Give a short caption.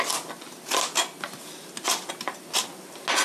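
Chef's knife slicing a carrot on a plastic cutting board.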